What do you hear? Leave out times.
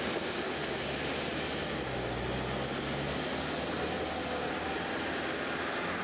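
Pickup truck's engine running steadily as the truck creeps forward through mud, over a continuous hiss.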